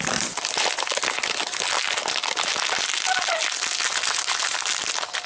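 Kraft paper packaging of a cat grass growing kit being handled and opened: dense, rapid crinkling and rustling of stiff paper, fast-forwarded.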